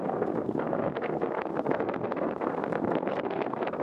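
Wind blowing across the microphone: a loud, steady rushing noise.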